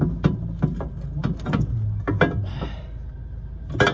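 Rear coil spring of a 2004 Honda Odyssey being worked out of its suspension seat by hand: a run of sharp knocks and clanks as the steel spring shifts against the suspension, with a cluster of louder ones near the end.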